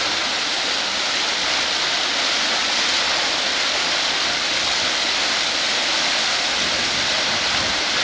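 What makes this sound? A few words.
river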